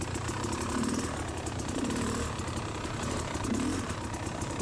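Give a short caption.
Beta Xtrainer two-stroke dirt bike engine running.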